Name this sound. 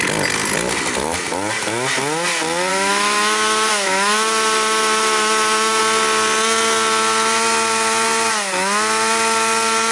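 chainsaw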